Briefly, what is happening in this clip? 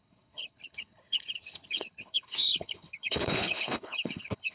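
A brood of week-old broiler chicks peeping constantly in short, high, rapid peeps.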